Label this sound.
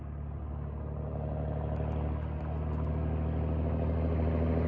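truck air horn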